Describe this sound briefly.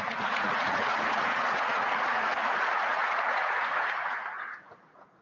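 Applause from a crowd.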